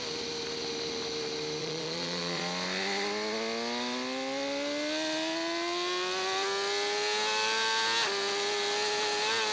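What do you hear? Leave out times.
2014 BMW S1000RR's inline-four engine heard onboard.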